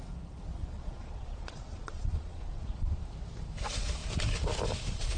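Handling noise while picking up tools for removing the spark plugs: a couple of sharp clicks, then about four seconds in a burst of rustling and metal clinking as a chrome socket and extension are picked up and fitted together.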